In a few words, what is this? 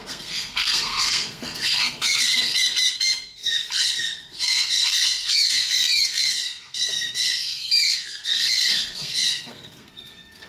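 parrot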